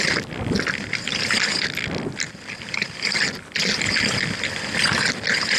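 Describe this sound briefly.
Salomon skis running fast over packed snow on a downhill run: a continuous hissing scrape, uneven in loudness, with many short knocks and chattering clicks from the skis on the snow.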